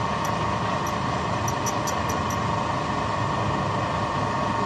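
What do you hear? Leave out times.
Electric-motor-driven flat die feed pellet mill running steadily, a loud continuous machine hum with a strong even tone.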